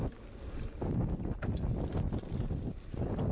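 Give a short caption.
Wind buffeting the camera microphone over the rumble of a Scott Ransom 930 full-suspension mountain bike rolling fast down a dirt trail, with frequent knocks and rattles from the tyres and bike over bumps.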